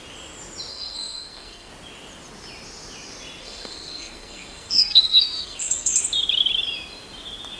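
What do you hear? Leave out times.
Great tit nestlings calling in four bursts of high-pitched chirps over a steady low hiss.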